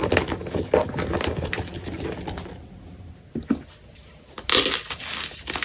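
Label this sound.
gym chalk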